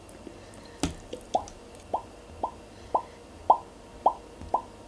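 Soft white slime squeezed and pressed by fingers, making a regular series of about nine short plops that rise in pitch, about two a second, starting about a second in.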